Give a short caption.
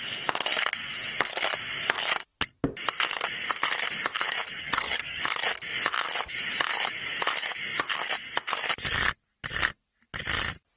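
Kinetic sand being cut with a knife.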